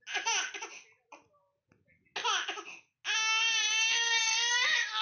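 Baby crying angrily: a few short outbursts, then one long, high-pitched wail from just past the middle to near the end.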